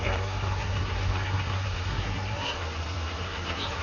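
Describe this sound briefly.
Small birds chirping in short, scattered calls over a steady low hum.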